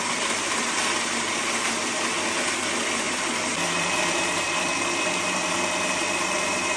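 Electric countertop blender running loudly, blending a milky cold-coffee mixture, then switched off near the end, its motor winding down.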